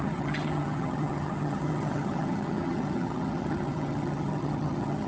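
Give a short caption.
JCB backhoe loader's diesel engine working under load as the backhoe bucket digs into a hillside.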